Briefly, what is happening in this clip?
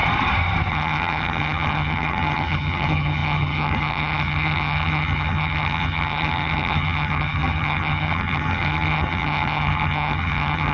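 Sandrail engine running steadily under way, heard from onboard the open buggy.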